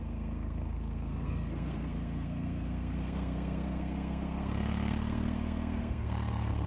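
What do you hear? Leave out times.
Honda Africa Twin CRF1100L's 1084 cc parallel-twin engine running on its stock exhaust while riding. The engine note climbs steadily and drops back several times as the rider accelerates and changes gear.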